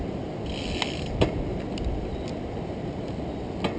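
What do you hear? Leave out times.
Catrike recumbent trike's drivetrain clicking as it rolls along, with spells of fast ratcheting from the rear freewheel. A low tyre-on-asphalt rumble runs underneath.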